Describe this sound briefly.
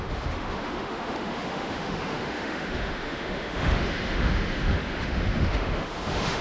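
Wind rushing and buffeting on the microphone over surf washing on a beach.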